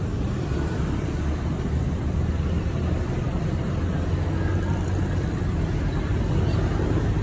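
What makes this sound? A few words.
vehicle engine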